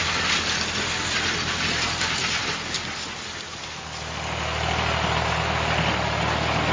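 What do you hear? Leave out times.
Heavy farm-machinery engine running with a deep, steady rumble.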